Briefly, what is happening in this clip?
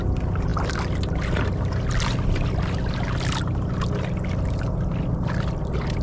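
Small boat engine running steadily with a low, even hum, under an irregular hiss of wind and water.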